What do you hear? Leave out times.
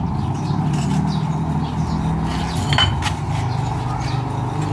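Steel wool crinkling and scratching against metal as it is packed by hand into a motorcycle's muffler outlet.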